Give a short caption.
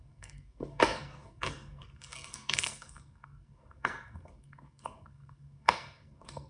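Plastic toy bricks clicking and snapping as a child bites and prys them apart at his mouth: a string of separate sharp clicks.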